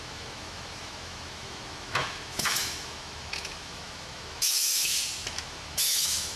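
Hand-lever grease gun being pumped into a new ball joint's grease fitting: several short hissing spurts, the longest and loudest about four and a half seconds in, as the joint takes grease. A shop exhaust fan hums steadily underneath.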